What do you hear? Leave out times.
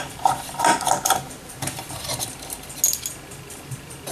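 Small metal clicks, taps and scrapes of a watchmaker's screwdriver on the screws of a ship clock's movement plate, and of the metal parts being handled.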